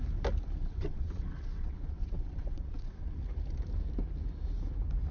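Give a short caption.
Jeep heard from inside the cab, crawling over a rough dirt trail: a steady low engine and road rumble, with occasional sharp knocks and rattles from the body and suspension on the bumps.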